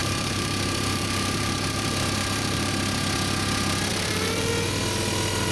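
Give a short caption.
Skid steer loader's engine running steadily.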